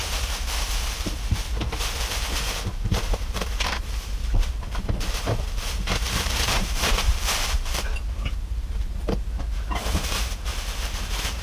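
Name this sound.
spray can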